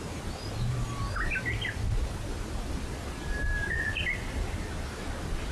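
A songbird singing two short phrases, about half a second in and again around three and a half seconds in. Each is a whistled note followed by quicker, higher notes, over a faint low rumble.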